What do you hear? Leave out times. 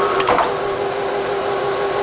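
Machine spindle motor running with a steady hum as it power-drives a tap into a stripped main bearing cap bolt hole in a cast-iron Chevrolet 4.3 V6 block, cutting new threads for a thread-repair insert.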